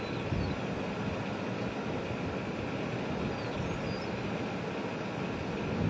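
Wind blowing across the microphone: a steady rushing rumble with gusty low buffeting.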